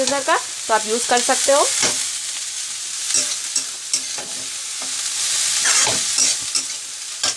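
Chopped cabbage sizzling in hot oil in a kadhai as a spatula stirs it, with repeated sharp scrapes and knocks of the spatula against the pan.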